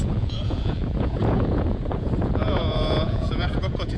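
Wind buffeting the microphone, a continuous low rumble, with a brief high-pitched call about three seconds in.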